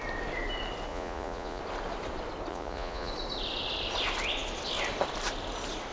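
Birds singing and calling, with thin whistled notes and short rising and falling sweeps, over a steady outdoor background hiss.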